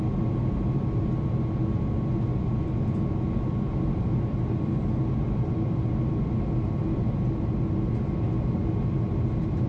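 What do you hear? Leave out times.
Cabin noise of a Boeing 777-300ER in flight, heard from a window seat beside its GE90 turbofan engine: a steady roar of engine and rushing air with a few steady hums in it.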